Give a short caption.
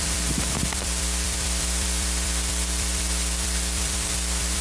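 Steady electrical mains hum on the recording.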